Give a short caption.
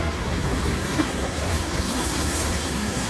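Loaded coal cars of a BNSF freight train rolling past at a steady speed: the continuous noise of steel wheels running on the rails.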